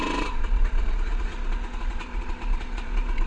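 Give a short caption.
Two-stroke dirt bike engine running under the rider on a gravel road.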